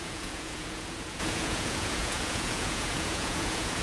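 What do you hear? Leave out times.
Steady rain falling outdoors, an even hiss.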